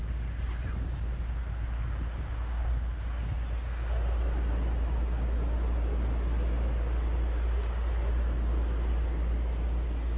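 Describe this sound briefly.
Wind rumbling on the microphone on the open deck of a moving harbour ferry, with the wash of water along the hull and the boat's steady running noise beneath. The sound is loud and even throughout.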